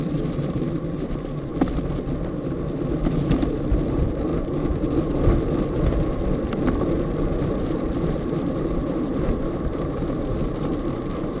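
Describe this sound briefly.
Wind rushing over an action camera's microphone and tyre noise from a road bicycle riding in a fast racing bunch.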